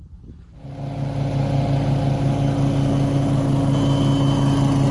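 Toro TimeMaster 30-inch walk-behind mower's Briggs & Stratton engine running at a steady speed. It comes in abruptly about a second in and holds one even hum.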